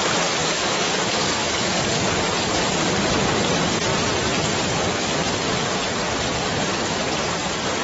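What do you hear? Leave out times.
Steady rain falling on wet pavement and puddles, an even hiss of many small drops.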